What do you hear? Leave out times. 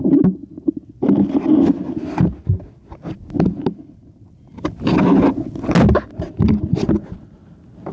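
Muffled rubbing and knocking of a smartphone in a waterproof case swinging against the wearer's shirt and chest. It comes in three or four irregular bursts with short quiet gaps.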